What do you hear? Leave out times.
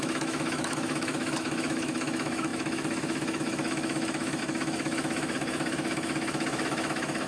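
Tractor engine running steadily with a rapid chugging beat.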